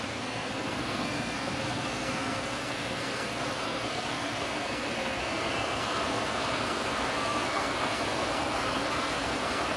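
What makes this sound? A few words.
car wash machine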